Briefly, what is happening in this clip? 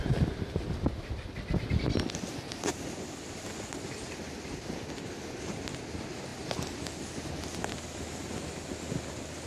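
Footsteps and rustling through overgrown grass and undergrowth.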